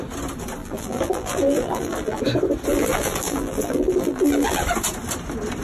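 Racing pigeons cooing: a run of low, repeated coos starting about one and a half seconds in and easing off near the end, with a few faint clicks.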